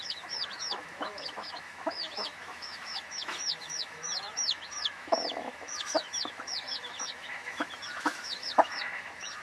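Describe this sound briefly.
Young chicks peeping rapidly and almost without pause, short high falling peeps, while the brooding white Leghorn hen gives a few low soft clucks. Scattered light taps run through it.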